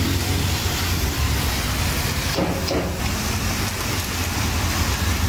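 Beef sizzling in a hot wok as a steel spatula stirs it, over a steady low roar.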